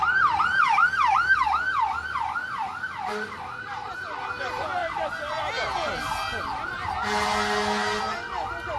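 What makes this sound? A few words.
siren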